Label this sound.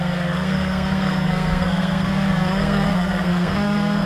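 drone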